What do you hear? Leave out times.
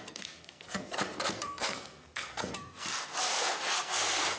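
A putty knife scrapes and chips cracked, dried plaster off a wall in scattered strokes.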